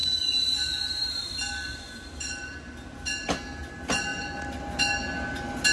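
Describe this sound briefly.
MBTA commuter rail push-pull train led by a Bombardier CTC-1B cab car. It opens with a short horn chord.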